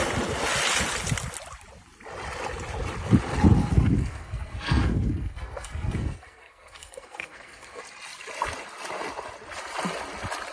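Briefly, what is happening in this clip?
A man jumping into a lake.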